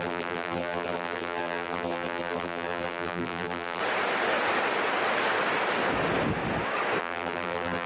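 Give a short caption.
Steady rush of water pouring down waterslides and their run-out channels.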